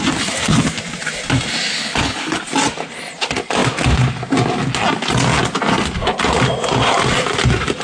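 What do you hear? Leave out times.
Hands pressing and patting a sheet of foil-faced butyl sound deadener onto a car's floor and transmission tunnel, making irregular soft thumps and taps.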